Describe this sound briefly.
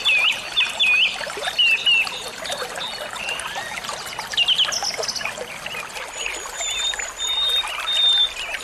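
Small songbirds calling.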